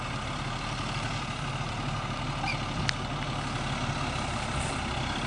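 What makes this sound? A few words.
truck engine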